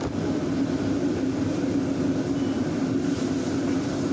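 Commercial gas wok burner running at full flame: a steady, loud rushing noise with no let-up.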